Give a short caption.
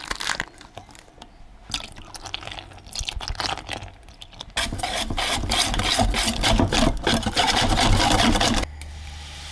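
Pancake batter being prepared by hand in a kitchen: irregular knocks, scrapes and crackles from utensils and a bowl. A denser, louder stretch of scraping and crackling comes later, cuts off suddenly, and gives way to a steady low hum.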